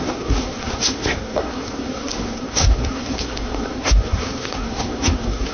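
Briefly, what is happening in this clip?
Hands pressing, folding and poking thick pink slime: irregular wet clicks and pops.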